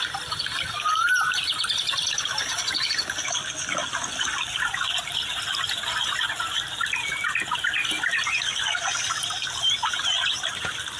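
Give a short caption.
Outdoor ambience.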